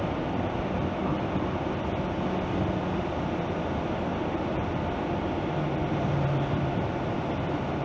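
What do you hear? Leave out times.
Steady running noise of a TTC streetcar heard from inside the car.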